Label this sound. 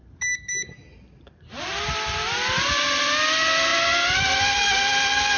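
quadcopter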